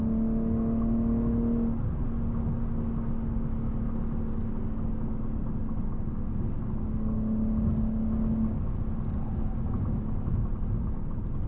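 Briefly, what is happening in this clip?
Car engine drone and road rumble while driving at highway speed. The engine note steps up and down several times as the throttle changes.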